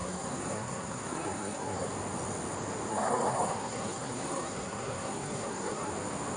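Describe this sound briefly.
Steady chorus of insects.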